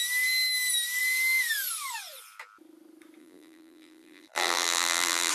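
Compact trim router running at speed with a steady high whine, switched off about one and a half seconds in and winding down over about a second. After a short quiet stretch, a benchtop table saw starts up near the end, its motor coming quickly up to speed.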